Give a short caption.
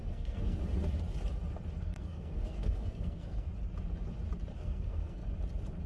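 Cabin noise of a Hyundai Starex camper van rolling slowly over a gravel riverbank.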